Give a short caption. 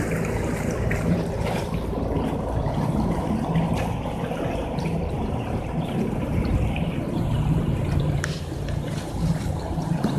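A small fishing boat's outboard motor running at a steady speed, with water rushing along the hull and wind on the microphone.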